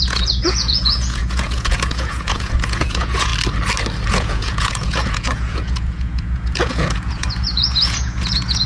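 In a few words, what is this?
songbird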